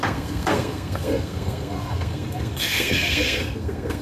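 A short hissing noise lasting about a second, starting near three seconds in, over a constant low street rumble, with a couple of sharp clicks early on and faint voices.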